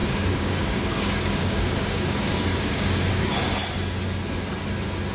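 Canon imageRUNNER iR3225-series copier running its Toner-S toner-supply routine, filling a newly fitted developing unit with toner: a steady mechanical hum from its drive motors. A short click comes about a second in, and another about three and a half seconds in.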